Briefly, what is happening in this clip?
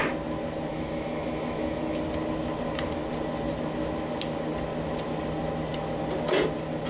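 Allen wrench and small steel screws clinking sharply a handful of times over a steady hum.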